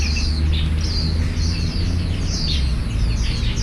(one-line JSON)
{"title": "宜蘭運動公園, Yilan City - in the Park", "date": "2014-07-26 10:30:00", "description": "in the Park, Traffic Sound, Birds", "latitude": "24.74", "longitude": "121.75", "altitude": "8", "timezone": "Asia/Taipei"}